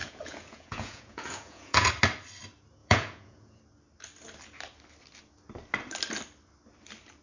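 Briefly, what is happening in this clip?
Knocks and clatters as a glass bathroom scale is set down on a hard bench and a tool bag loaded with metal hand tools is handled, the tools rattling. About a dozen separate knocks.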